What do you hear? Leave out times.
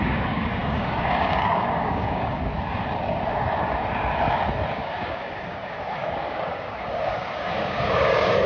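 Blue Angels F/A-18 Hornet fighter jets flying past, a loud, continuous jet engine sound that swells and fades as they pass.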